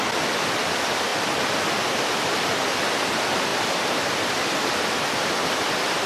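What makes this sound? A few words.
water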